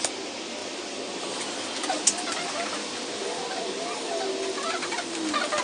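A few knocks as a wooden disc is set down on a workbench, then a wavering animal call that rises and falls in pitch through the second half.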